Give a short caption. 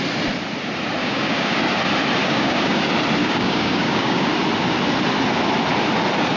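Sea surf washing onto a beach.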